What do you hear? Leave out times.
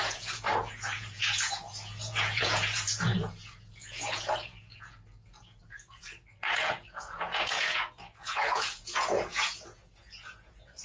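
Water splashing and sloshing in a plastic washbasin in irregular bursts as two baby monkeys are washed by hand, with water poured over them from a toy scoop.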